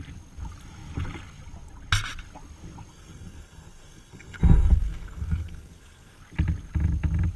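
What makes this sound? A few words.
kayak paddling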